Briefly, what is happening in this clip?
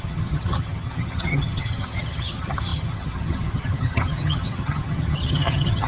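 Cow grazing dry grass: faint, scattered crisp tearing and crunching as it bites and pulls the stalks, over a low rumble.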